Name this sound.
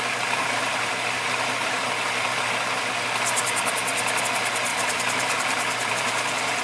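lathe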